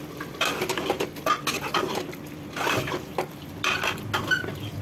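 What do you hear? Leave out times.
Metal spatula knocking and scraping against the inside of a pressure cooker while stirring minced meat frying in oil.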